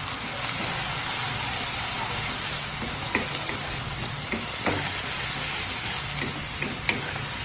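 Chopped onion, garlic and ginger frying in hot oil in a kadai, sizzling steadily while a wooden spatula stirs them, with a few faint clicks.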